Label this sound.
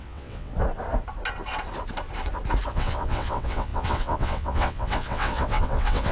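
ratchet wrench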